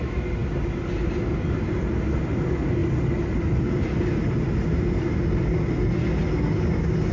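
Sydney Trains electric passenger train running through the station: a steady rumble of wheels on rails with a motor hum, growing slightly louder towards the end.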